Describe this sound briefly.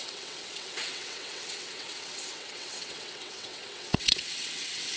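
Seibu 10000 series Red Arrow limited-express train moving slowly away. There are two loud bursts of compressed-air hiss.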